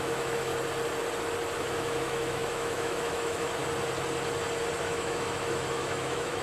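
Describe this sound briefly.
Metal lathe running at about 630 RPM while a flange is turned with hand feed.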